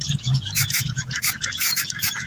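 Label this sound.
spray paint can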